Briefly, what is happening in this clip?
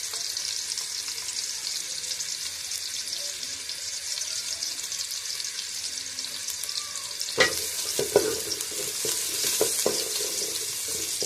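Sliced onions sizzling in hot oil in an aluminium pot, being fried until lightly browned, with a wooden spatula scraping and knocking against the pot as they are stirred.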